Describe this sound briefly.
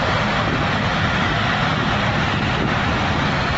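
Airbus A330 airliner's jet engines at low idle thrust as it taxis into position on the runway, heard as a steady low hum under a faint rushing noise.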